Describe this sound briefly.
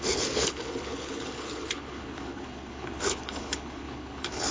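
Rubbing and rustling of fabric and handling noise, in a few short scraping bursts.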